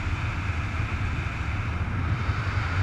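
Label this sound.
wind noise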